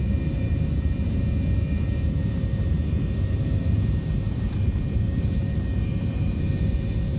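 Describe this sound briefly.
Airliner's jet engines spooling up for takeoff, heard from inside the cabin.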